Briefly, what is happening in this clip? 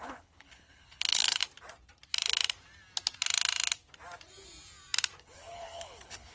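Electric gear motors of a Huina radio-controlled toy excavator whirring in about five short bursts as the boom, arm and bucket are worked.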